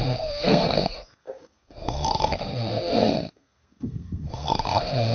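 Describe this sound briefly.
Water dispenser gurgling and glugging as water is drawn from its large top-loaded bottle, with air bubbling up into the bottle.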